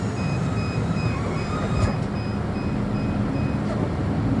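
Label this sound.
bus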